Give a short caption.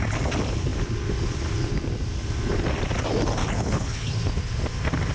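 A rigid inflatable boat running at speed across open water: a steady low rumble of wind buffeting the microphone over the boat's motor, with spray splashing and irregular knocks of the hull on the water.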